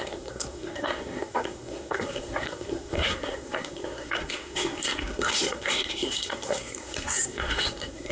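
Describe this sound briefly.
Close-miked eating sounds of chicken curry with puri: irregular chewing and biting, with many short wet clicks and smacks, over a faint steady hum.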